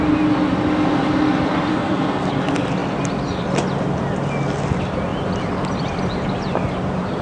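ÖBB class 5047 diesel railcar approaching, its engine a steady low drone, with a higher note that fades out over the first two or three seconds.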